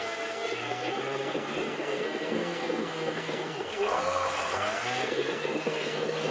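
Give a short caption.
Brushed electric RC car motor running fully submerged in a cup of water to break it in and flush out dirt.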